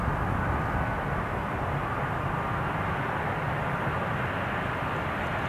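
Airbus A320's jet engines on final approach: a steady rushing noise with a faint steady whine, over a low rumble of wind on the microphone.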